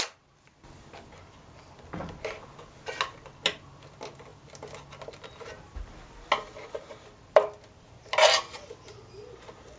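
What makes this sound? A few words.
cordless drill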